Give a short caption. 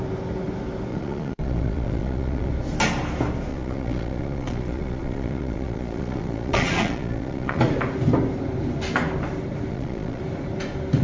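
Scattered knocks and clanks of work in a traditional sangak bakery over a steady hum, a handful of them sharper and louder than the rest.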